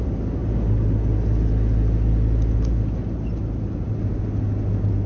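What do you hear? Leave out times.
A car driving, heard from inside the cabin: a steady low drone of engine and road noise.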